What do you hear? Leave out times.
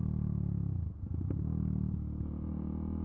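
2015 KTM RC390's single-cylinder engine running on the move.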